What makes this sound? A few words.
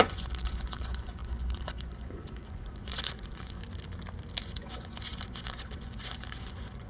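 plastic wrapper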